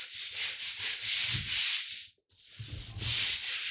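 Stiff-bristled scrub brush on a pole scrubbing a ceramic tile and grout floor in repeated back-and-forth strokes, pausing briefly about halfway through.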